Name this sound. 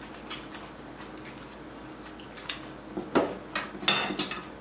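cutlery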